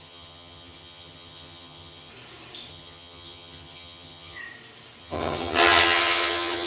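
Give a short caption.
Toilet flushing.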